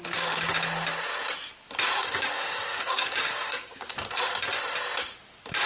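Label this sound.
rotary telephone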